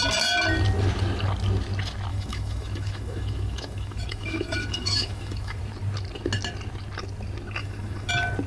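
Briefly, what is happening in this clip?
A metal spoon and chopsticks clinking against a glass bowl, each tap ringing at the same few pitches.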